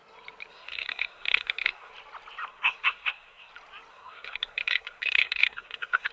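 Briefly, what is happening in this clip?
Wetland ambience of animal calls.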